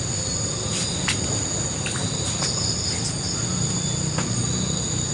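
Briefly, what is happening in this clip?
Steady, high-pitched chorus of insects shrilling without a break.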